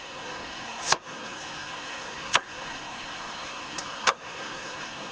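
Large kitchen knife slicing through a red onion and striking a bamboo cutting board: three sharp chops about a second and a half apart, over a steady background hiss.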